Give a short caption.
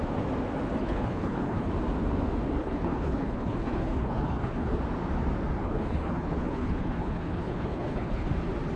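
Steady city street ambience, mostly road traffic running along a busy avenue.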